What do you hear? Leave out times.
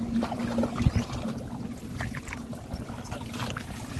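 Muddy shallow water sloshing and splashing as hands grope through it and feet wade, with many small splashes and clicks.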